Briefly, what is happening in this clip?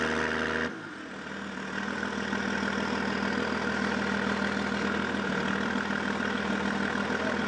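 Diesel pickup truck engine idling through a large exhaust tip.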